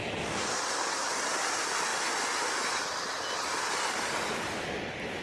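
Silberhütte orange Bengal fire pot burning with a steady hissing rush, swelling about half a second in and easing off near the end.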